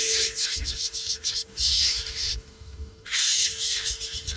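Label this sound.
airbrush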